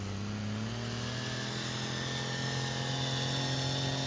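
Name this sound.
tractor engine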